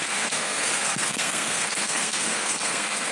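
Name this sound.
rain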